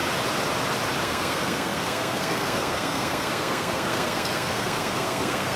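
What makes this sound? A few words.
rain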